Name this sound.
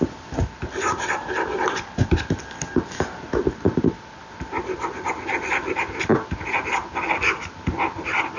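pen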